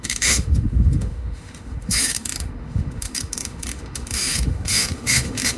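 Ratchet wrench clicking in short, irregular bursts as it screws a bolt into a threaded jacking hole in a Subaru WRX rear brake rotor. The bolt is forcing the rust-seized rotor off the hub.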